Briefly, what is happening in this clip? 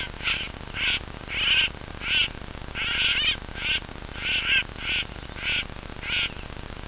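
Grackles calling.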